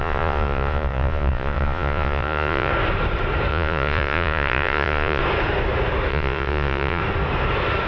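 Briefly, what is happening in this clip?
Four CFM F108 turbofan engines of a Boeing RC-135W Rivet Joint at taxi power.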